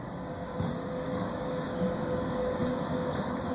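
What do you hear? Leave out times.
Pesa Gama electric locomotive hauling Pesa Sundeck double-deck coaches passing close by at speed.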